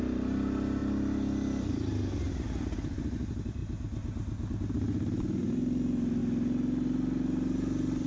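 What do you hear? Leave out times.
ATV engine running under way, its pitch rising and falling as the throttle is opened and eased off.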